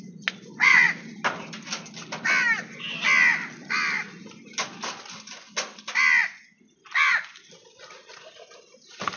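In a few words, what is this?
crow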